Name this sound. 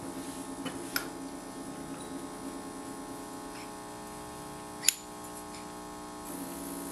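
espresso machine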